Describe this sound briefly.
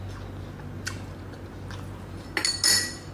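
A person chewing food close to the microphone, with many small wet mouth clicks and smacks.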